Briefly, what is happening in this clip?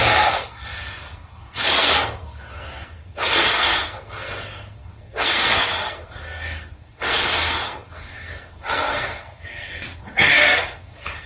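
A man breathing hard and gasping for air, winded from doing burpees.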